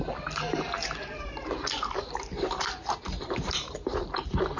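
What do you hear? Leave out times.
Close-miked chewing of a person eating rice and chicken liver and gizzard curry by hand: wet mouth clicks and smacks, irregular and almost unbroken.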